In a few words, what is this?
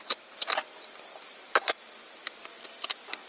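hammer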